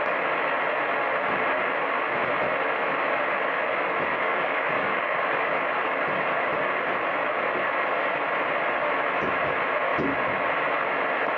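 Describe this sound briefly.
Medium-wave AM radio receiver giving out a steady hiss with no programme audio, cut off above about 4 kHz, with a few faint clicks of static.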